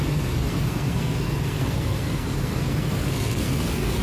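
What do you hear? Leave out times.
Steady low rumble of road traffic.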